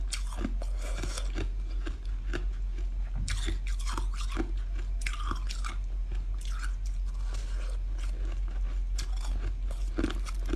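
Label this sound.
ice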